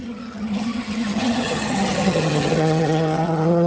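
Rally car approaching at speed on a tarmac stage, growing louder as it nears. From about three seconds in, its engine note holds strong and rises slightly in pitch.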